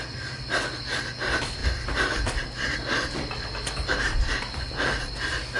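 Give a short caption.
Crickets chirping steadily.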